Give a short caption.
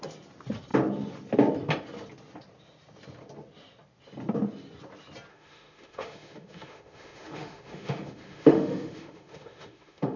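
Irregular knocks, bumps and scrapes as a top-loading washing machine is shifted and slid down wooden stairs, with a few sharper thuds.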